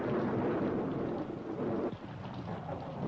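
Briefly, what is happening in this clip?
Thunderstorm.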